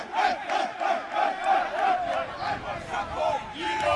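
A group of footballers in a team huddle shouting and chanting together, short repeated shouts in a quick, even rhythm.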